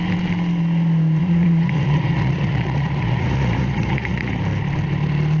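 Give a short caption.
Kart cross off-road buggy's engine running hard, heard close up from on board.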